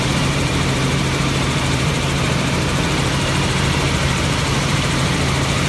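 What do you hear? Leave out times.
Helicopter in flight heard from inside the cabin: steady engine and rotor noise, a constant drone with a strong low hum.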